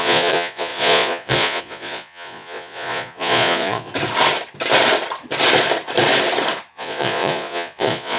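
Hands rummaging through plastic LEGO pieces, with rattling and rustling in a run of short bursts.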